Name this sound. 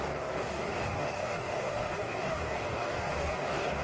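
tractor engine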